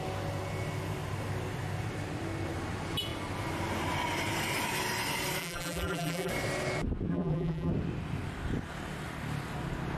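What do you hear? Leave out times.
Airbus A320-family jet airliner engines running at low thrust as the aircraft rolls along the runway and taxis past, a steady jet rumble mixed with outdoor traffic and wind noise.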